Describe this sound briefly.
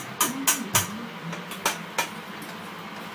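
Metal saucepan clanking against the stove and utensils as it is handled: four sharp clinks in quick succession.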